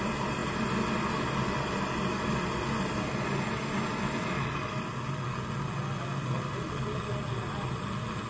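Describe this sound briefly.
Gas brazing torch flame running with a steady hiss while heating a copper pipe joint on a refrigerator compressor.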